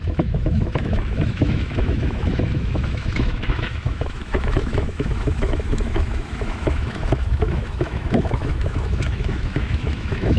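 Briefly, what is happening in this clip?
Mountain bike riding fast down a dirt singletrack: wind buffeting the camera's microphone over tyre noise, with constant rattling and knocks from the bike on the rough trail.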